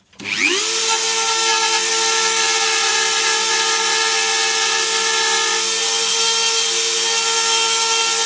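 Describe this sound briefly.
A few light clicks.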